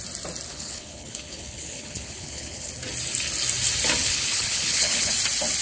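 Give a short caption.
Butter, sliced sucuk and green peppers sizzling in a small aluminium frying pan on a gas burner, with a few sharp clicks of a fork against the pan.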